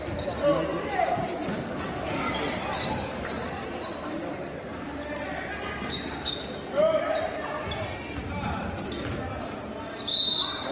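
Gymnasium crowd talking and shouting during a basketball game, with a basketball bouncing on the hardwood court and short sneaker squeaks. A referee's whistle sounds near the end, echoing in the hall.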